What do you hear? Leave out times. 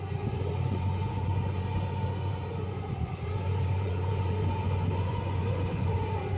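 Rice combine harvester running as it drives through the paddy.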